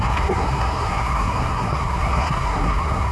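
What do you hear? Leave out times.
Farm tractor's diesel engine running steadily under load as it pulls a disc plough through the soil.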